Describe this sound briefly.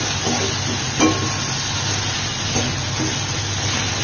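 Boiled potato and bitter gourd pieces sizzling in hot mustard oil in a steel kadai over a low gas flame.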